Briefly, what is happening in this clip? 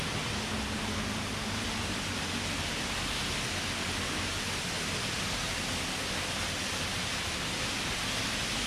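Heavy rain falling steadily, a dense, even hiss, with a low rumble that rises and falls underneath.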